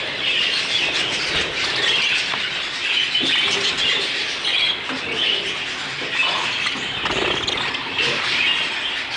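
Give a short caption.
A flock of budgerigars chattering and chirping continuously, a dense mass of short overlapping calls.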